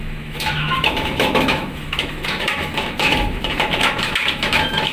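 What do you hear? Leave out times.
Steady low hum of a ship's engine.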